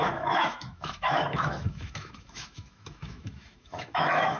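Puppy barking in three short bouts, the last near the end.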